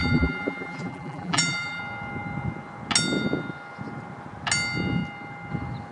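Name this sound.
level crossing bell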